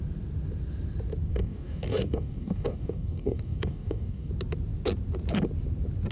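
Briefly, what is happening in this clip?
The plastic hull of a Pro Boat Miss Geico 29 RC boat being handled at a wooden dock's edge.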